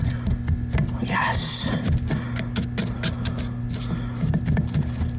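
Metal tongs scraping and clicking against a small metal crucible as they stir molten zinc, in many small irregular clicks over a steady low hum.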